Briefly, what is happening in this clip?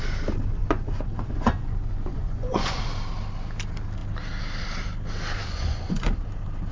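Scattered knocks, clicks and scrapes of handling gear on a small fishing boat over a steady low hum, broken by several short rushes of noise.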